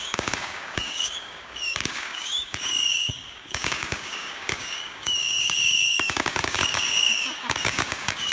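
Fireworks going off in a barrage: firecrackers popping in fast, irregular strings, with several whistling fireworks screaming over them. The longest whistles come just past the middle.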